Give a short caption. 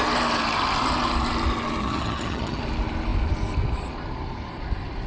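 Radio-controlled speedboat running on a pond, its small motor whining with the wash of the hull on the water.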